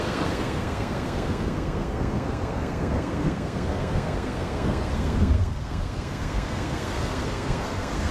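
Sea waves surging and breaking against the rocky base of a cliff: a steady wash of surf, with a louder surge about five seconds in.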